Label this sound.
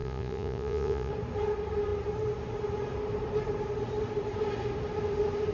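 train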